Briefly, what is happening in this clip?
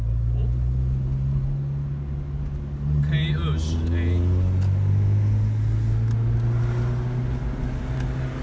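Honda K20A four-cylinder engine of an Integra DC5 / RSX Type S with an aftermarket exhaust, heard from inside the cabin while driving: a steady, loud engine note whose pitch rises and falls in steps as the revs change.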